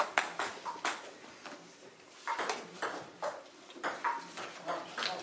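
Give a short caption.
Table tennis balls clicking off bats and tables: many short, sharp, irregular pings from rallies in play.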